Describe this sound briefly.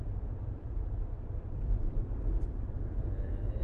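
Steady low rumble of a Toyota Hiace-based camper van cruising along an open road: engine and tyre noise heard from inside the cab.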